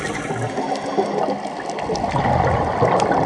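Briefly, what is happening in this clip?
Underwater scuba breathing: the diver's regulator hissing.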